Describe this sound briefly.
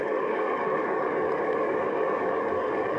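Large-scale garden-railway model Shay locomotive running right beside the microphone, a loud, steady mechanical running noise from its drive and wheels on the track.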